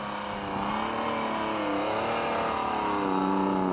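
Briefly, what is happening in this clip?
Land Rover Defender engine working hard at high revs as it climbs a soft sand dune. The revs waver.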